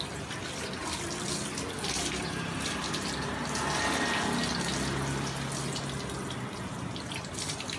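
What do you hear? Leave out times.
Water running from a garden hose and splashing onto a dog's coat and the tiled floor as the dog is rinsed, steady throughout.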